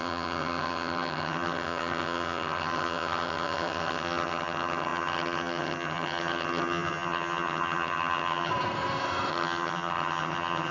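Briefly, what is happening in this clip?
Sur-Ron electric dirt bike riding at a steady cruise: the electric motor's whine, several thin tones drifting slowly in pitch, over tyre and wind noise.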